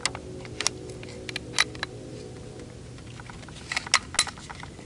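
Sharp metallic clicks and clacks of a steel pistol's parts as the slide is worked onto the frame of an FK BRNO PSD and the slide release is lined up for reassembly; a few scattered clicks, then two louder ones about four seconds in.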